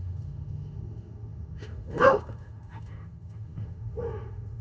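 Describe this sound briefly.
A dog barking.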